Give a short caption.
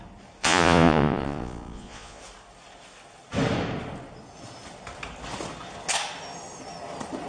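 Gunfire during a firefight: about a dozen shots, single and in short bursts, spaced irregularly, each ringing off with a long echo through the surrounding buildings.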